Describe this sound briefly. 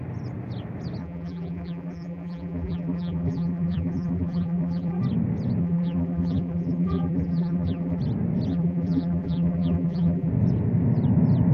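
Distant Ryanair Boeing 737-800 jet on landing approach.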